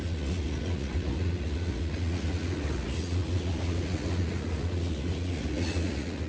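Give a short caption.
Freight train's covered hopper and tank cars rolling past, a steady rumble with occasional wheel clicks over the rail joints.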